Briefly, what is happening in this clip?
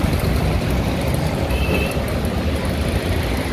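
Steady city street traffic: motorbikes, an auto-rickshaw and cars passing close by, with a continuous low rumble.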